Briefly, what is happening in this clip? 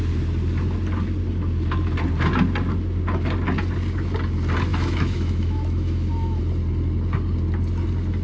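JCB backhoe loader's diesel engine running steadily as its backhoe bucket digs into a bank of earth, with scattered cracks and thuds of soil, roots and branches breaking and falling.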